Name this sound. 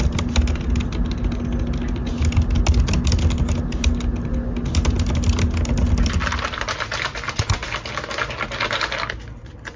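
keyboard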